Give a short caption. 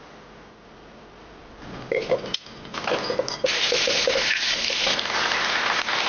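Hot oil sizzling steadily in a clay pot as ginger goes in, starting with a few sharp crackles.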